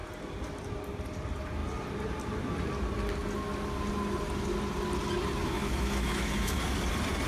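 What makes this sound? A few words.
van engine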